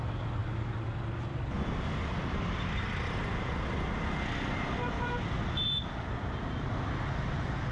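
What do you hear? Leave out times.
Busy city road traffic heard from an open cycle rickshaw: a steady mix of engine and tyre noise from passing auto-rickshaws and scooters.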